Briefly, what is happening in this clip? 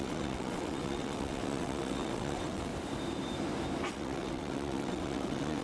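2M62 diesel locomotive's two-stroke 14D40 diesel engines running steadily as the locomotive rolls slowly past, with the rumble and clatter of its wheels on the rails.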